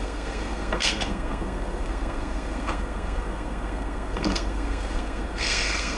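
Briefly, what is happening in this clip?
Scattered light clicks and knocks of an electric hand planer being seated in a plywood parallel-link jig and the jig's bolted link arms being handled.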